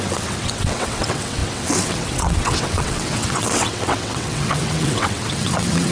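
Dog chewing and eating: faint, irregular clicks and crunches.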